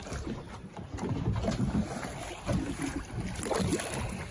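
Choppy seawater slapping against a small boat's hull, with wind buffeting the microphone. A louder splash near the end as the released ray hits the water.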